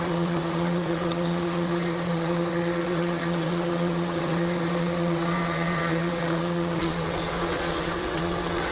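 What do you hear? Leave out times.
Workshop machinery cutting and grinding trochus shell into button blanks: a steady motor hum with several held tones over a noisy bed.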